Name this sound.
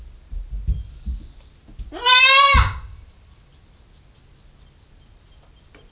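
goat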